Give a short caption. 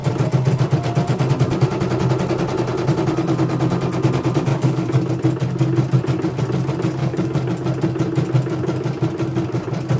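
Elyana computerized embroidery machine stitching a design steadily: rapid, even needle strokes over the steady hum of its motor.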